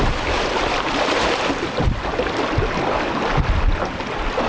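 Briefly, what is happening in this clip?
Gusty wind buffeting the microphone with a heavy low rumble, over water splashing and sloshing.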